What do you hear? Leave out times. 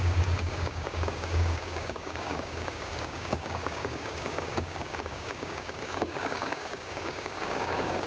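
Steady pattering water noise, dense and even.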